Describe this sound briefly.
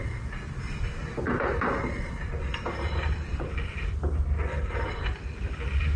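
Steel driving wheels, cranks and coupling rods of a 7.25-inch gauge steam locomotive chassis being turned by hand.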